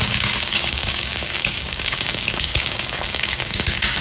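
Egg frying in a slice of buttered bread in a pan: a steady sizzle with scattered sharp crackling pops, a louder pop near the end.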